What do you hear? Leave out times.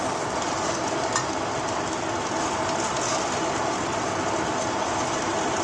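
Lamb pieces sizzling as they brown in an enamelled cast-iron pot, over a steady motor hum, with a few light clicks of metal tongs turning the meat.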